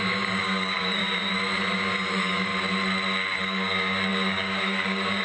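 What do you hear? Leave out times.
Quadcopter's electric motors and propellers whining steadily, heard up close from a camera mounted on the craft, with a few small wavers in pitch.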